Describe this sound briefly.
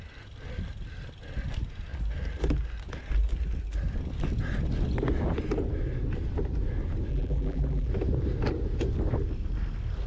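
Wind buffeting the microphone over the rattle of a cyclocross bike riding rough ground, with scattered sharp knocks.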